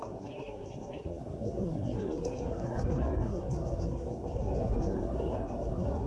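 Bush ambience: a steady high chirping repeated about five times a second, with a few scattered bird-like calls, over a low rumbling noise that swells about one and a half seconds in and is loudest around the middle.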